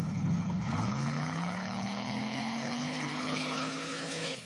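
Turbocharged LS V8 pickup launching hard from a standstill with the rear tires spinning and smoking. After about a second of loud, steady running, the engine note rises steadily through the launch, then cuts off sharply about four and a half seconds in.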